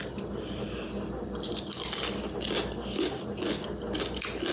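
Close-up bite into a crisp pickle slice, one sharp crunch about two seconds in, then a string of smaller crunches as it is chewed.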